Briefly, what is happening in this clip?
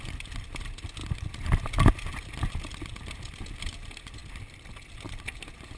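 Ellsworth Evolve mountain bike descending rocky trail at speed.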